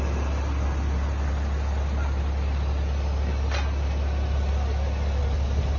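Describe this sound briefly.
Battery-electric vehicle chassis being driven.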